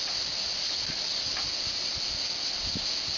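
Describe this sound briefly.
Steady high-pitched whine from a MOTOmed motor-assisted pedal trainer running at fast pedalling speed.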